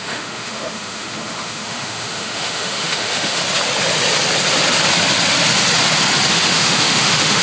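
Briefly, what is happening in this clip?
Stormwater rushing and churning into a catch basin as a thawed underground roof rain-leader line drains the water held on the roof.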